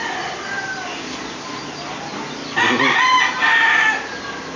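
A rooster crowing: one loud crow about two and a half seconds in, lasting just over a second, with a fainter crow near the start.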